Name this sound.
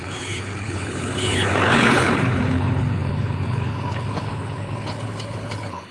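backhoe loader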